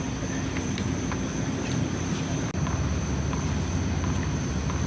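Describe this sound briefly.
Insects trilling steadily at a high pitch.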